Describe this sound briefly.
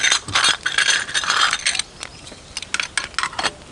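Scattered sharp clicks and light metallic clinks, irregular throughout.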